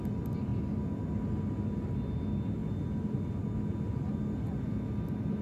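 Airliner engine drone and airflow heard inside the passenger cabin during the landing approach: a loud, steady low rumble with a few steady hum tones running through it.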